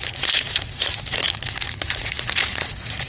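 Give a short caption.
Animal calls in three parts.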